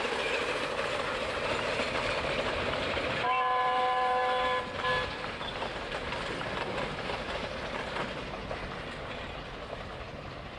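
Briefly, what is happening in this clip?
A train of loaded coal wagons rolls past behind a C2 narrow-gauge steam locomotive.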